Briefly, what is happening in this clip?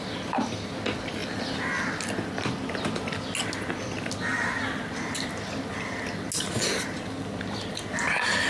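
Close-miked chewing and mouth sounds of a man eating fish curry and rice with his hand, with scattered small clicks and squishes from his fingers working the food on a steel plate.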